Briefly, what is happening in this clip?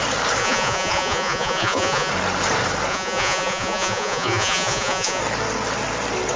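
Wooden spoon stirring penne in tomato-paste sauce in a stainless steel pot over a steady sizzle.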